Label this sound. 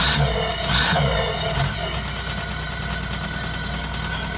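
diesel engine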